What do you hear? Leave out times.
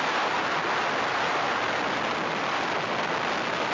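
Steady rushing noise of a Stratos 201 Pro Evolution bass boat running at speed. Wind on the microphone, water on the hull and the outboard motor blend together with no distinct engine tone.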